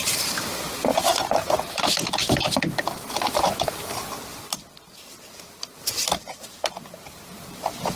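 Clicking and light rattling of a screwdriver prying at a steering-wheel airbag's plastic connector. There is a busy run of small clicks in the first half, then a few separate sharp clicks.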